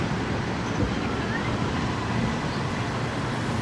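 Steady city road traffic: cars, taxis, buses and scooters passing, a continuous rumble heaviest in the low end. A brief knock sounds about a second in.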